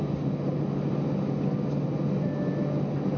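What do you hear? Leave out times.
Steady low hum of an Airbus A320 cabin while the airliner taxis on its idling jet engines, with a few faint clicks.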